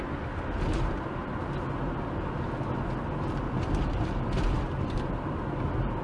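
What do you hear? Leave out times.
In-vehicle dashcam audio of steady engine and road drone at highway speed, with faint regular high clicks.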